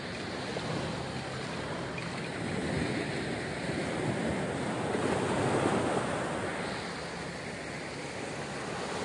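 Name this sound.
ocean waves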